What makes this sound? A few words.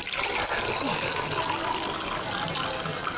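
pouring liquid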